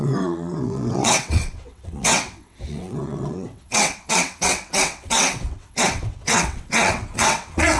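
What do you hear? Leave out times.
American Akita puppy growling and barking in play.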